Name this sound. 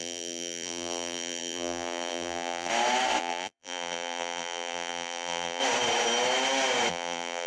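chainsaw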